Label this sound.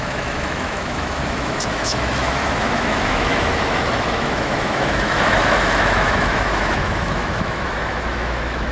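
truck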